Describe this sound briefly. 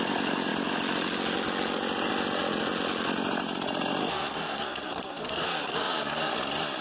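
Husqvarna 120 Mark II chainsaw's two-stroke engine running on its first start-up.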